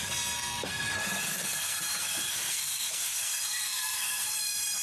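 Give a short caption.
Freight train cars rolling slowly past, the wheels giving a steady high-pitched flange squeal over the rumble. Scattered clicks come as the wheels cross rail joints.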